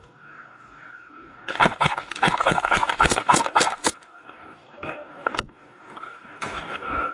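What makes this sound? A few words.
airsoft gun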